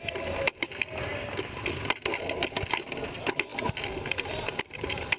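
Sports wheelchair rolling fast on a hardwood gym floor, heard up close from its frame: a steady rumble from the wheels with frequent sharp knocks and rattling clacks from the chair.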